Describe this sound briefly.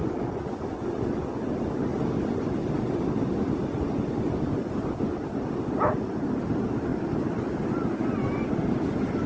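Surf washing up and running back over a flat sandy beach, a steady rush of breaking waves.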